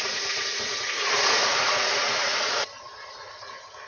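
Raw chicken pieces sizzling loudly in very hot oil in an aluminium pressure cooker, being half-fried. The sizzle swells about one and a half seconds in, then drops abruptly near three seconds to a quieter frying sizzle.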